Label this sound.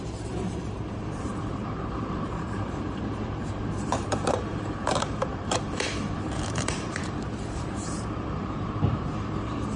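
handheld vacuum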